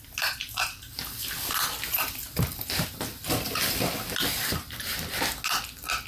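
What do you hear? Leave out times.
A six-week-old puppy chewing and crunching a raw bone-in chicken wing that has been crushed with a mallet.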